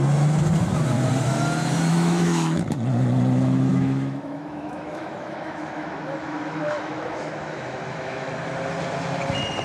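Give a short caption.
Rally cars with turbocharged four-cylinder engines, among them a Mitsubishi Lancer Evolution X and a Subaru Impreza, driven hard one after another. The engine pitch rises and falls again and again as the drivers rev, brake and change gear.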